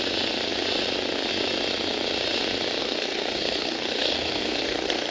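Electric motor and plastic gear train of a motorised Lego Technic bike whirring steadily as it drives along.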